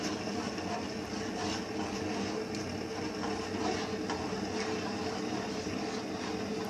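Metal spoon scraping and tapping against an aluminium pot, with faint irregular clicks, as a thick ragi batter is stirred continuously on the stove. A steady machine hum runs underneath.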